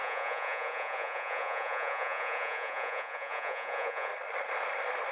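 Portable radio's small speaker hissing with static while being tuned between stations, a steady rushing noise with a faint short whistle near the end.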